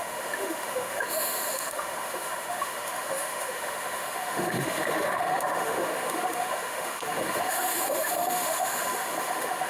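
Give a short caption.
Scuba diver breathing through a regulator underwater.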